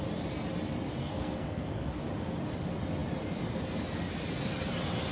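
Kai Deng K-60 X-Fighter quadcopter's motors and propellers whirring steadily as it flies a circuit, heard from the ground, with a faint shift in pitch about four and a half seconds in.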